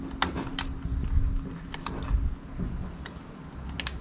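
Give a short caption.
Hands pushing a rubber hose onto its fitting and pressing it into a plastic clip: a scatter of light plastic clicks and rattles.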